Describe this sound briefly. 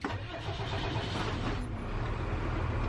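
Step van's engine starting, heard from inside the cab.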